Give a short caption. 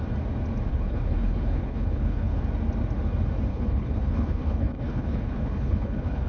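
Steady low rumble of the 2022 Audi A8 L's 3.0-litre turbocharged V6 running.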